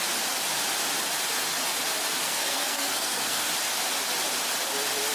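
Tall waterfall pouring down a rock face into a plunge pool: a steady, even rush of falling water.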